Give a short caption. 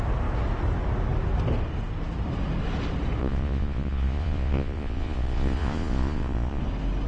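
Wind rushing over the microphone with tyre and road noise from a moving bicycle, a steady low rumble.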